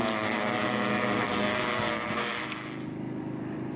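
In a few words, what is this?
drone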